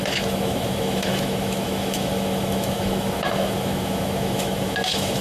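A few light, scattered clicks and taps from hands working marinade into salmon fillets and shifting a metal baking tray, over a steady low electrical hum.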